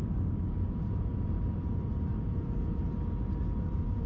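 Cabin noise inside an Airbus A320-family jet airliner descending on approach: a steady low rumble of engines and airflow, with two faint steady tones, one at about twice the pitch of the other.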